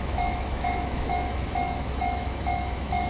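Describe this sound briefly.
Japanese level-crossing bell dinging in a rapid, even rhythm.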